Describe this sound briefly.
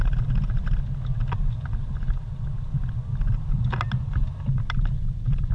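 Vehicle driving over a rough dirt road: a steady low rumble of engine and tyres, with a few sharp knocks and rattles as it jolts over bumps.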